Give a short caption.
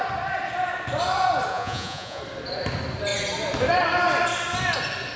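A basketball dribbled and bouncing on a hardwood gym floor during live play, mixed with players' calls and shouts that carry through a large gym.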